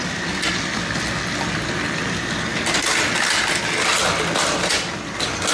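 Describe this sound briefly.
Several battery-powered Thomas TrackMaster toy engines running on plastic track: a steady motor whir.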